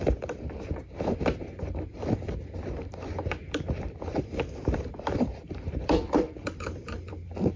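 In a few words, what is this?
screwdriver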